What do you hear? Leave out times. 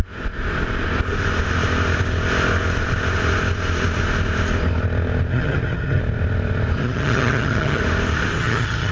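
A 2008 Yamaha YZ450F's single-cylinder four-stroke engine running at steady riding speed, heard from the rider's helmet.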